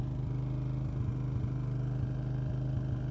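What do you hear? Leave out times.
1985 Suzuki 230S quad's single-cylinder four-stroke engine idling steadily, its idle turned up a little, which makes it a little loud.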